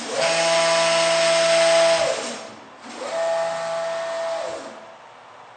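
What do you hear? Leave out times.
Stepper motors of a DIY CNC plasma table driving the gantry through five quick rapid moves. Each move is a pitched whine that glides up as the motors speed up, holds steady, and glides down as they slow to a stop; the last move is short.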